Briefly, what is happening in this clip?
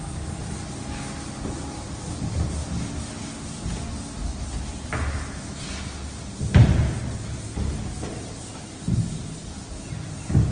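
A felt board duster rubbing chalk off a chalkboard in repeated wiping strokes, several of them louder swipes.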